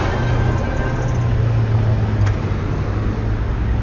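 Dodge Challenger muscle car engine running at low speed as the car drives slowly past, a steady low engine note that eases off in the second half.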